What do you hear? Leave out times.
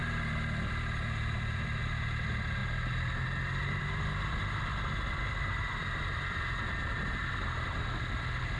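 Motorcycle engine running while riding, under a steady rush of wind noise.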